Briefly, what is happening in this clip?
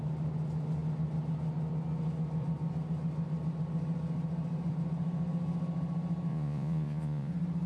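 KiHa 54 diesel railcar under way, heard from inside the passenger cabin.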